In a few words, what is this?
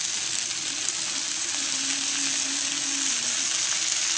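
frying food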